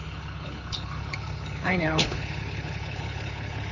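Dodge Ram pickup's engine idling steadily, a low even hum.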